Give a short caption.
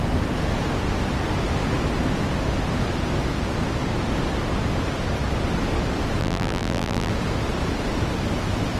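The Mistaya River rushing through a narrow rock canyon: a steady, loud, unbroken rush of white water.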